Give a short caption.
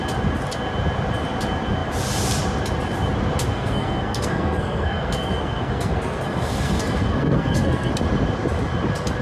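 Cars of a long Union Pacific intermodal freight train rolling slowly past: a steady rumble with frequent sharp clicks and a thin, steady high whine.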